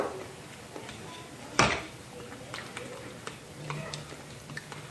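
Light clicks and taps of a fork against a plastic container on the counter, with one sharper knock a little under two seconds in.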